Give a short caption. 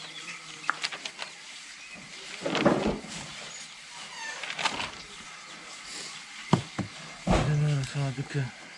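Outdoor ambience.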